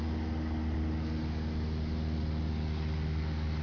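Cessna 172's piston engine and propeller droning steadily in flight, a loud even hum with several steady tones stacked above it.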